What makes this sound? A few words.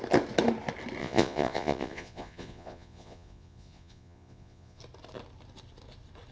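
crinkling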